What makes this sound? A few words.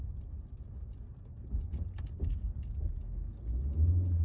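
car engine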